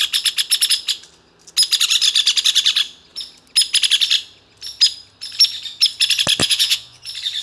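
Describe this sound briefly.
Hairy woodpecker calling.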